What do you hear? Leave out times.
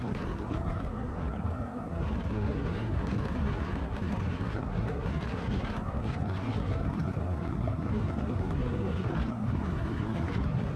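Walkera TALI H500 hexacopter's electric motors and propellers buzzing steadily in flight, heard through its onboard camera's microphone and mixed with heavy wind buffeting.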